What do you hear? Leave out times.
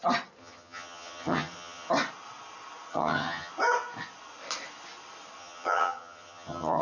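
Small dog barking repeatedly: short sharp barks, sometimes several in quick succession, with brief pauses between runs.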